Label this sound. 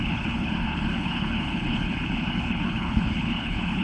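train engine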